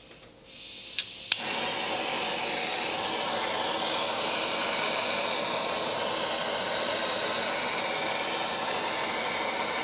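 Butane kitchen torch flame hissing steadily as it caramelises the sugar topping of a crème brûlée. It is fainter at first, then two sharp clicks come about a second in, and the hiss turns loud and even.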